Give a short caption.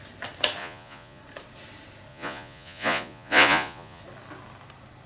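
Handling noises over a faint low hum.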